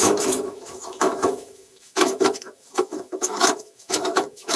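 Pliers clicking and scraping against a brass plumbing fitting as it is gripped and turned on a replacement boiler relief valve: a quick, irregular run of sharp metallic clicks, some with a short ring.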